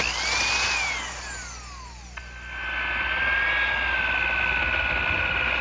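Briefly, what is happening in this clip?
Electric drill with a spade bit boring holes through a wooden panel.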